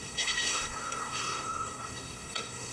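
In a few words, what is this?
animal call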